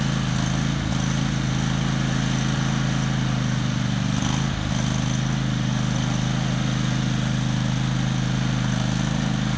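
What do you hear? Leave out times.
Riding lawn mower engine running steadily at an even speed.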